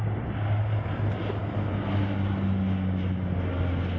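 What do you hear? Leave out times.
Twin-engine turboprop airliner taking off and climbing out close by, its engines at take-off power giving a loud, steady propeller drone.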